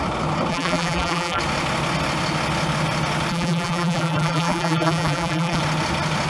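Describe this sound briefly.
Diesel bucket truck's International MaxxForce 10 inline-six turbo diesel idling steadily.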